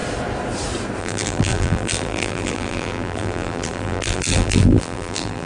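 Parts of an Infinity Nado spinning top being fitted back together by hand: faint clicks and handling knocks, with a soft bump about one and a half seconds in and a louder cluster of knocks about four and a half seconds in.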